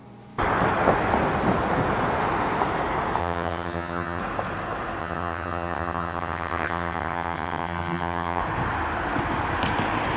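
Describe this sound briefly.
Road traffic noise outdoors.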